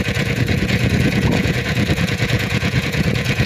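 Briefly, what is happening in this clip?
EMD diesel-electric locomotive's engine running steadily as it approaches, hauling a passenger train.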